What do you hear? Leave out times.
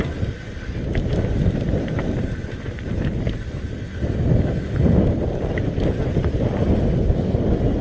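Mountain bike riding fast down a rough dirt singletrack.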